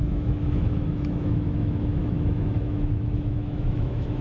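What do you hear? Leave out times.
Porsche Cayenne GTS idling, heard inside the cabin.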